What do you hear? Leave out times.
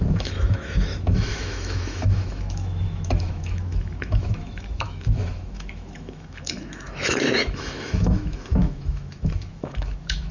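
Close-miked wet chewing and mouth sounds of a person eating dhido with sisnu nettle soup by hand, with three louder slurps spread through as soup-soaked handfuls go into the mouth.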